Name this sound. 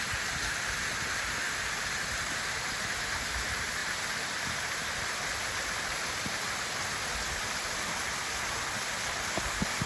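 stream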